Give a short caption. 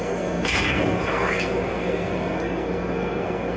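Steady low hum of a Metro-North M7 electric railcar running, heard inside its restroom, broken by a few short knocks and clicks.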